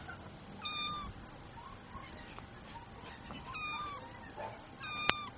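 A kitten meowing three times, short high-pitched meows of about half a second each, the pitch dipping slightly at the end of each. A sharp click comes during the third meow.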